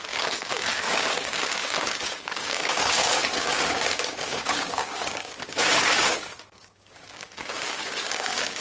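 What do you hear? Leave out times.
Christmas wrapping paper crinkling and tearing as a present is unwrapped by hand, in an irregular run of rustles.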